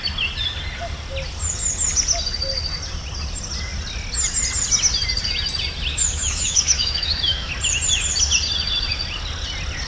Chindrieux, France - Forêt foisonnante
La vie foisonnante de la forêt de Chautagne, oiseaux, grenouilles, insectes le matin.